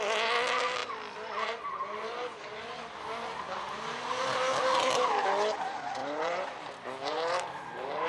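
Drift car's engine revving hard over and over, its pitch climbing repeatedly, while the rear tyres spin and screech through a smoky drift.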